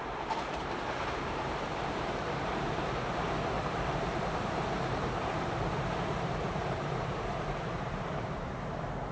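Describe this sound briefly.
E5 series Shinkansen passing at speed.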